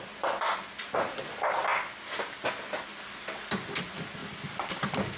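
Scattered metallic clinks and knocks of hand tools against the car's rear suspension as a wrench and an impact gun's socket are set onto the bottom strut bolt, a few of them ringing briefly.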